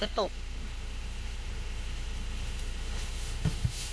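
Car engine idling, heard from inside the cabin as a steady low hum, with a couple of short low knocks near the end.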